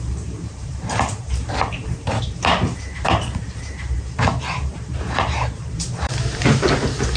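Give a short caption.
Kitchen knife cutting tomatoes on a wooden cutting board: irregular knocks as the blade goes through and meets the board, a few louder than the rest.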